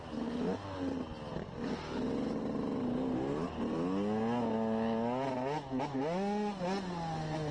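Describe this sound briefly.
KTM 125 EXC two-stroke dirt bike engine heard from the rider's helmet while riding.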